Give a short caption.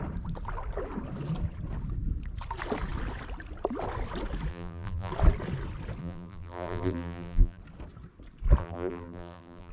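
Canoe paddle strokes in lake water.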